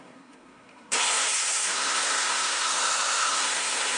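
Mitsubishi Chariot's engine, turned by its freshly repaired starter, comes to life suddenly about a second in and keeps running steadily. A brief noise comes right at the start, before the engine starts.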